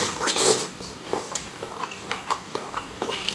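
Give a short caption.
Close-up mouth sounds of a person biting and chewing a beef tendon meatball (bakso urat).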